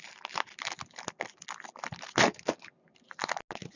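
Crinkling and crackling of a trading-card pack's wrapper as baseball cards are handled, in a dense run of irregular crackles for about three seconds and a few more clicks near the end.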